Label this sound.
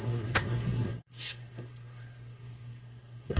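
door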